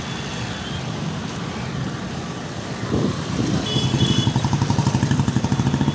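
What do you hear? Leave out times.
Engine and road noise heard while riding in a moving vehicle through traffic.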